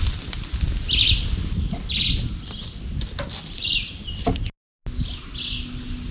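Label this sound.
bird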